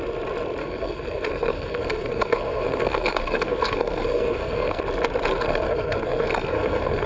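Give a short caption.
Diamondback hardtail 29er mountain bike riding fast down a dirt trail: a steady rush of wind and tyre noise, with the bike knocking and rattling over bumps now and then.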